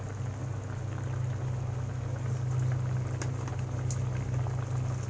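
Egg curry gravy simmering in a metal wok, bubbling steadily around whole eggs poaching in it, over a constant low hum.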